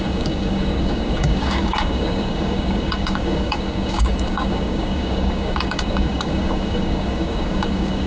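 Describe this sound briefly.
Scattered light clicks and taps of a soldering iron and tweezers against a circuit board as resistors are desoldered, at an irregular pace, over a faint steady hum.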